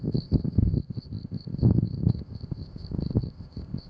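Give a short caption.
Wind buffeting the microphone in uneven gusts, over the steady, rapid, high-pitched chirping of insects.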